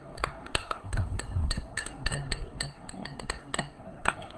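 A spoon clicking and scraping irregularly against a small glass bowl as sour cream is spooned in and worked into it, with a few dull knocks a little after a second in. A steady low hum runs underneath.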